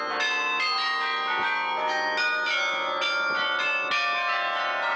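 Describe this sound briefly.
Bruges Belfry carillon playing a tune on its automatic mechanism.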